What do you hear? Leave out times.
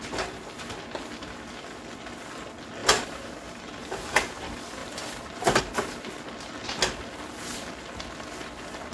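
Chow mein and its thickening sauce sizzling in a wok.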